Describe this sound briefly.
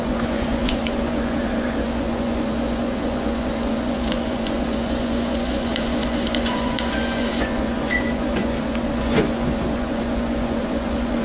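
Steady low electrical hum of room tone.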